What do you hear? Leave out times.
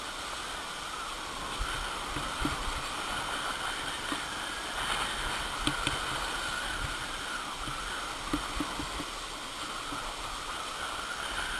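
Skis sliding and scraping over packed snow while wind rushes over the microphone of a camera skiing downhill, a steady noise with scattered small knocks.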